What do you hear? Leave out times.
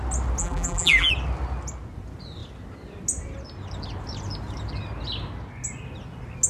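Small aviary finches chirping and calling, many short high tweets and quick rising and falling notes scattered throughout.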